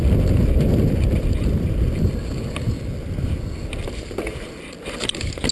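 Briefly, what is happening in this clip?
Mountain bike descending a dirt singletrack: a steady low rumble of wind on the microphone and tyres on the trail, with scattered clicks and rattles from the bike over bumps.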